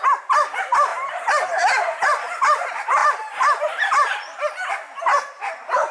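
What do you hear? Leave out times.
A pack of boar-hunting dogs barking and yelping without a break, many calls overlapping.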